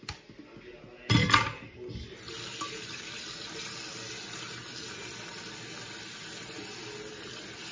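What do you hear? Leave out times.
A steel pot knocking against a stainless steel sink a few times.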